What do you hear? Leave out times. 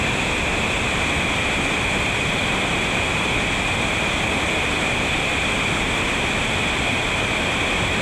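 Steady, unbroken rushing of heavy whitewater rapids running at high water.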